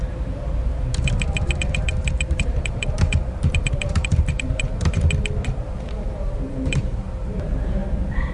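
Typing on a computer keyboard: a fast run of keystrokes for several seconds, then a few single clicks further on, over a faint steady hum.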